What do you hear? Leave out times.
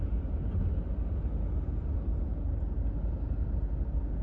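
Diesel engine of a Mitsubishi Pajero running, a steady low rumble heard from inside the cabin.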